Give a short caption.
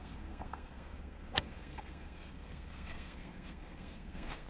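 Baitcasting reel being cast and retrieved.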